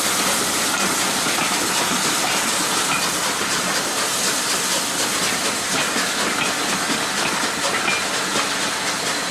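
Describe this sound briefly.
Steady hiss of escaping steam from rebuilt Bulleid Pacific steam locomotives, with scattered short metallic clanks and ticks.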